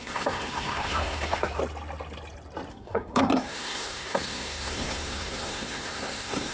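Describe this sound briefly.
Kitchen tap running into a bowl of cut okra while hands swish and rub the pieces in the water.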